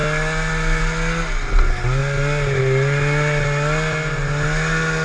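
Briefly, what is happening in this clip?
Snowmobile engine running at trail speed, its pitch wavering as the throttle is eased and opened.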